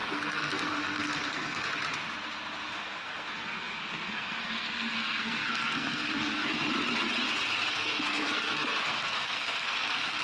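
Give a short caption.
00 gauge model trains running on a layout, a steady mechanical running noise with no pauses.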